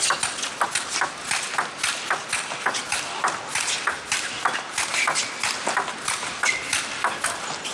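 Table tennis rally: the ball clicking off the bats and the table in a quick, even rhythm of about three to four hits a second, kept going for the whole point.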